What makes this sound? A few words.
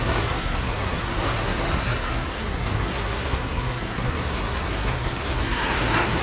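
sea waves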